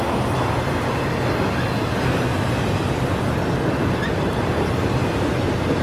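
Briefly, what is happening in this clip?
Multi-level autorack freight cars rolling past on the track: a steady rumble and clatter of steel wheels on rail.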